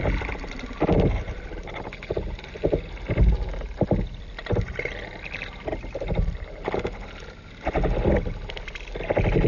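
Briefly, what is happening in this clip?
Water rushing and sloshing against a kayak's hull and a waterproof GoPro housing, heard from under the hull.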